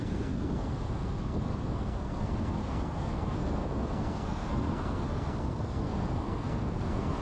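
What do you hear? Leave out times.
Steady wind and road noise from a car driving at speed, with wind buffeting the microphone.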